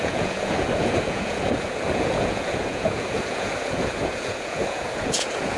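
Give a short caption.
Wind buffeting the microphone over the steady rush and splash of water along the hull of a heeled sailboat under sail, close reaching in about 15 knots of wind.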